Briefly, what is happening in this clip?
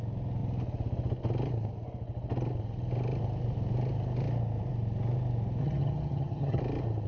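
Suzuki Z400 quad's single-cylinder four-stroke engine running steadily under throttle while the quad is held up on its rear wheels in a wheelie.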